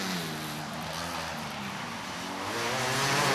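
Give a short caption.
Outlaw karts racing laps on a dirt oval.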